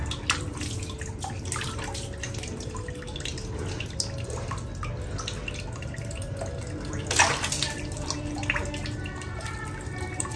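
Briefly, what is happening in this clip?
Water sloshing and splashing as a baby monkey swims.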